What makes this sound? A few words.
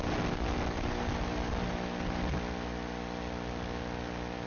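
quadcopter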